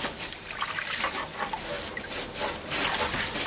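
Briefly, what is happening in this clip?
Engine parts and a rag being scrubbed and sloshed by hand in a basin of black, oily cleaning liquid, with irregular splashes and clinks of metal parts against each other and the basin.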